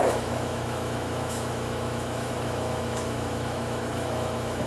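Two Nerf blasters fired together give one short, sharp pop about a quarter of a second in. A steady low room hum follows, with a few faint ticks.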